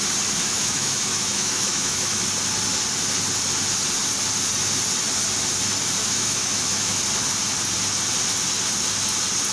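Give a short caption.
Sheetfed offset printing press machinery running: a steady, unbroken mechanical whir with a high hiss over a low hum.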